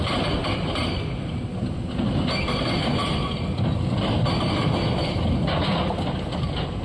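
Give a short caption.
Heavy excavator diesel engines and hydraulics running hard while broken rock is loaded into a steel tipper truck body, with repeated clattering and clanking of stone on steel.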